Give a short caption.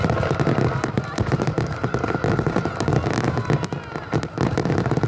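Fireworks display in a dense barrage: a rapid, unbroken run of shell bursts and crackling, many bangs overlapping each other.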